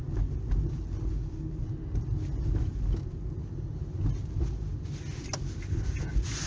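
Steady low rumble of a car's engine and tyres, heard inside the cabin while driving slowly. A brief hiss comes in about six and a half seconds in.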